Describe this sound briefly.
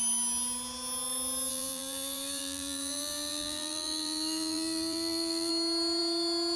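Losi Promoto MX RC motorcycle's flywheel spooling up: an electric whine whose pitch rises slowly and evenly, with a fainter high whine above it.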